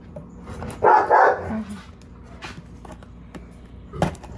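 A dog barking twice in quick succession about a second in.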